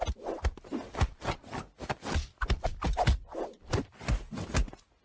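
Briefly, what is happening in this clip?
A dog and a cat play-fighting, pawing and wrestling on a mesh lounge chair. Their paws and bodies make irregular scuffling, scraping and thumping.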